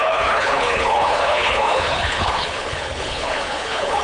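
A voice speaking on the station platform, most likely a public-address announcement, trailing off about halfway through. Low, irregular knocks run underneath.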